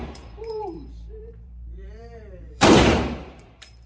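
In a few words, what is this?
rifle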